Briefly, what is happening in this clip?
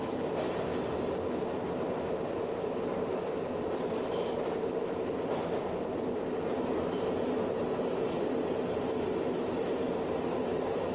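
R62 subway train running through a tunnel, heard from inside the car: a steady loud rumble and rush of wheels on rail.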